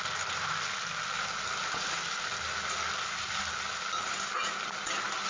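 Tomato paste and potato pieces sizzling in hot mustard oil in a kadai while being stirred with a spatula: a steady frying hiss. A couple of sharp knocks of the spatula on the pan come about four and a half seconds in.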